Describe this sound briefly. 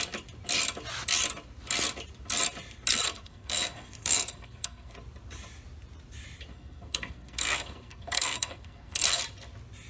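Ratchet wrench backing out the front fender's Allen mounting bolts.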